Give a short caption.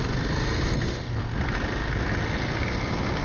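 Motorcycle engine idling.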